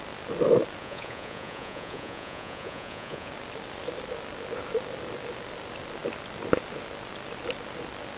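Underwater ambience picked up by a submerged camera: a steady hiss, a short muffled burst about half a second in, a few faint pulses, and two sharp clicks near the end.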